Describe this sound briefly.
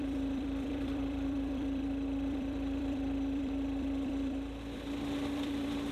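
Cyclone Rake leaf vacuum running steadily with a strong, even hum while its hose nozzle sucks up dry leaves.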